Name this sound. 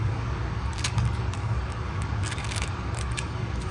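plastic wrapper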